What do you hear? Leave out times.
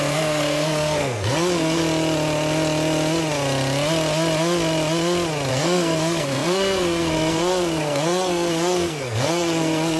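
Stihl MS 462 two-stroke chainsaw with a 25-inch bar at full throttle, rip-cutting along the grain of a dry walnut log to make boards.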